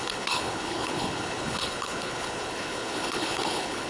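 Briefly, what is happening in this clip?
Kimber Compact Custom 1911 .45 ACP pistol being handled, giving about seven small, sharp clicks at irregular intervals from its metal parts under the fingers.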